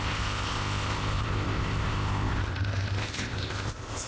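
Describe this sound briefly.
Diesel tractor engines running steadily under load, a deep, even hum, as an Al-Ghazi tractor tows a Belarus tractor stuck in mud by a chain.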